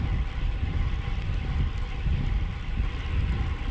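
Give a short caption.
Wind buffeting the microphone of a camera on a bicycle riding at speed: a loud, steady rumble of rushing air with a faint steady hum underneath.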